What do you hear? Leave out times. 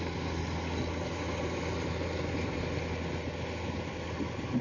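Kubota DC-105X rice combine harvester running as it cuts and threshes rice: a steady engine drone with threshing noise.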